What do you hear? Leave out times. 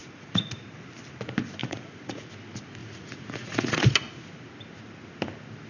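Sparse film foley: soft footsteps and light knocks on a wooden floor.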